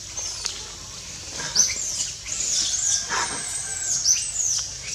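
Birds chirping in the forest canopy: many short, high chirps that drop in pitch, repeated every half second or so, with a few louder, fuller calls about three seconds in and near the end.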